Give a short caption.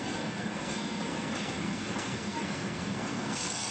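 Passenger coaches of a long-distance train rolling slowly past, their wheels rumbling and clattering over the rails, with high wheel squeals in the later part.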